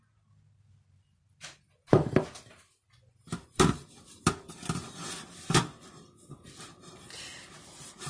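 Cast iron lid knocking and clunking against a stainless steel sink as it is scrubbed with an oily rag, with rubbing between the knocks; the scrubbing is to work light rust off the iron. The knocks begin about one and a half seconds in, after a near-silent pour of oil.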